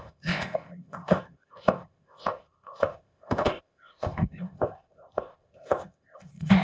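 Kitchen knife dicing red bell pepper strips on a wooden cutting board: a run of short, irregular chops, about two a second.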